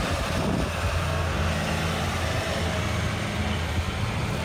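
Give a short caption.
John Deere sugar cane harvester and a tractor hauling a cane wagon beside it, their engines running steadily under load with a low drone as the harvester works through the cane.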